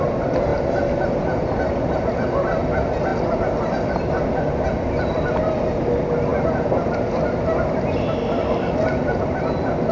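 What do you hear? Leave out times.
Steady rush of the fast-flowing river along the bank, with a continuous chatter of honking calls over it.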